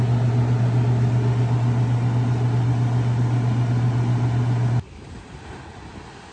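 A kitchen appliance's motor running with a steady low hum and a rushing of air, cutting off suddenly a little over four and a half seconds in. After it come faint wind and surf.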